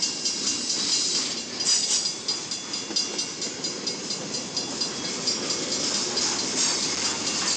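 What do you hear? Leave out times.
Freight cars of a long manifest train rolling steadily past close by: a continuous rumble of steel wheels on rail, with occasional sharp clicks as the wheels pass over rail joints.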